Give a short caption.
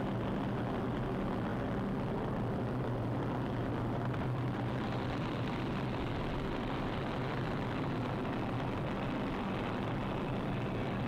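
New York City subway train running past the station platform, a loud, steady rumble of wheels on rails and traction motors as the cars move through the station.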